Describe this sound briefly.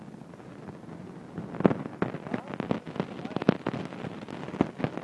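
Choppy sea water slapping and knocking against a kayak hull.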